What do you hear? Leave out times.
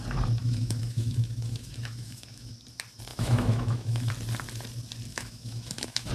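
Bare hands crushing and crumbling dyed gym chalk reforms: gritty crunching and crackling as the chunks break.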